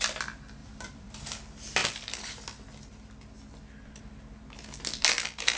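Hard plastic clicks and rattles from handling an adhesive tape runner that has run out of tape: a few scattered clicks, then a quicker run of clicks near the end.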